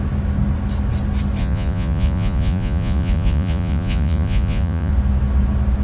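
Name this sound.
razor comb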